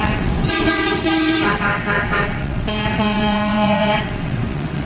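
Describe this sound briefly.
Heavy trucks driving past with diesel engines running and air horns sounding.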